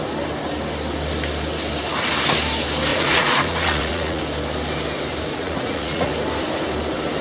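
Steady rushing wind noise on an outdoor camera microphone, with a low broken rumble. A louder hiss swells for a couple of seconds partway through.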